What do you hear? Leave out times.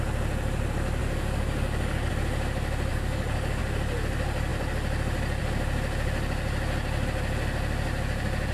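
Irrigation boom spraying water under pressure: a constant hiss over a steady, unchanging machine drone, like a motor or pump running at constant speed.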